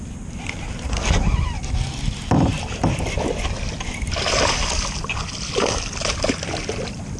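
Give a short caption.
Paddling a Lifetime Tamarack Angler kayak: water splashing and sloshing off the paddle blade, with a few sharp knocks of the paddle against the plastic hull.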